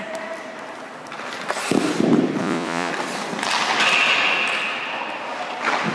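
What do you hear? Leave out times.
Hockey shooting drill: repeated sharp knocks and thuds of sticks and pucks, with pucks hitting goalie pads, the boards and the net, and skate blades scraping the ice.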